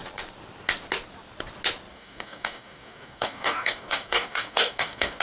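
Corn masa dough being patted flat between the palms to shape gorditas: sharp slaps, sparse and uneven at first, then a steady run of about four to five pats a second for the last couple of seconds.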